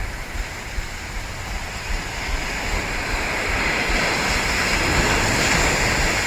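Ocean surf washing over the rocks of a jetty, a steady hiss that swells from about halfway through, with low wind rumble on the microphone.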